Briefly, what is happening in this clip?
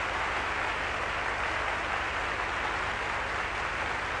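Audience applauding.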